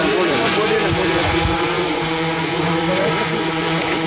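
Quadcopter camera drone hovering: its rotors give a steady hum of several held tones.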